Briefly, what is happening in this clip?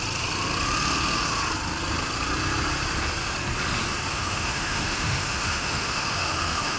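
Yamaha YBR125's single-cylinder 125 cc four-stroke engine running at low speed in stop-and-go traffic, with wind and road noise on a helmet-mounted microphone.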